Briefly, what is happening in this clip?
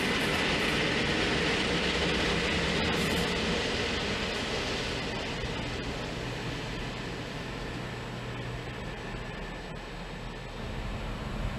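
Passenger train of Pullman coaches passing at speed, its wheels clattering over the rails.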